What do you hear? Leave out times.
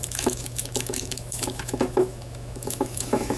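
Clear plastic shrink-wrap being picked at and peeled off a metal collector's tin, with irregular crinkling and small tearing crackles.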